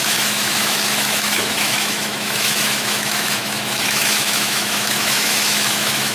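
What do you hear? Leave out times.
Theatre audience applauding.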